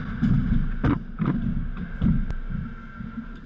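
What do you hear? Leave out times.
BMX wheels rolling over wooden skatepark ramps, a low rumble broken by several sharp thuds and knocks of tyres landing and striking the ramps.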